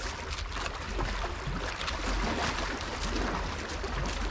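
Steady wind rumble on the microphone and water washing at the rocks, with a few light clicks and knocks from a fishing rod and reel being handled while a fish is played. The sharpest click comes about two seconds in.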